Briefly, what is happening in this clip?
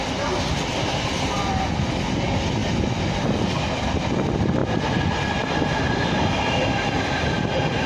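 Wagons of a Freightliner intermodal container train rolling steadily past on the rails.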